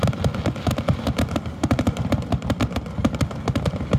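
Aerial firework shells bursting in a rapid barrage: sharp bangs come several to a second, close together, with no let-up.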